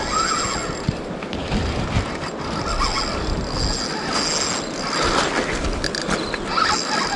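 Shimano Twinpower spinning reel working while a hooked trout pulls against the line, over the steady rush of the river current.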